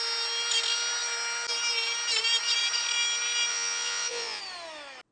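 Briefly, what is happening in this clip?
Compact cordless grinder grinding a fabricated steel motor-mount plate to clean it up before welding. It runs with a steady high whine that dips slightly in pitch several times as the disc bites into the metal.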